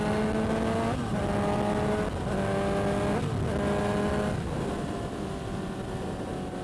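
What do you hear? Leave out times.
Suzuki Hayabusa's inline-four engine accelerating up through the gears.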